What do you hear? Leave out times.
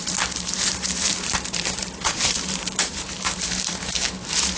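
Plastic bubble wrap being popped by hand: irregular sharp pops, sometimes several close together, amid the crinkling of the plastic sheet. A low steady hum runs underneath.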